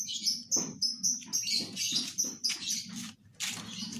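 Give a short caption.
A small bird chirping.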